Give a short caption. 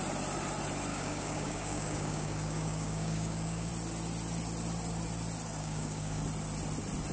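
New Holland four-wheel-drive tractor's diesel engine running steadily, its speed drifting slightly up and down now and then.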